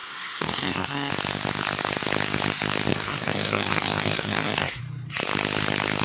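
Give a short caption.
Cordless impact driver driving a long lag screw into a wooden log.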